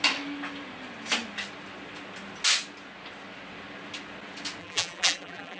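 Sharp wooden knocks and clacks from a cheap base cabinet's wooden frame being worked loose with a hand tool during demolition. About nine hits come in an irregular string, the loudest about two and a half seconds in.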